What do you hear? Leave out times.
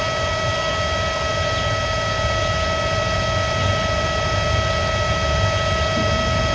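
Electric motor on a variable frequency drive starting up.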